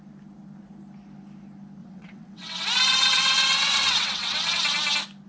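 Cordless drill-driver running for about two and a half seconds from about two and a half seconds in: a steady high whine, driving a screw into the plastic of an RC car chassis. Before it, only faint handling noise over a low hum.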